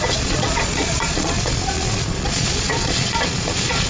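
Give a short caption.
Wooden spoon stirring and scraping cut okra and spice powder around a metal pot.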